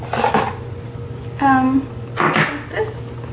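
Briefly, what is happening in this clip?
Several sharp clicks and taps of a makeup brush and small plastic cosmetic containers being handled.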